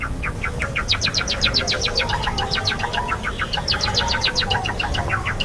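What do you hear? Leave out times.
Budgerigar chick giving a faint, fast series of short high chirps.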